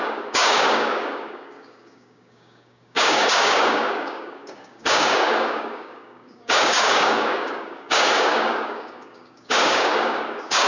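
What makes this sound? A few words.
pistol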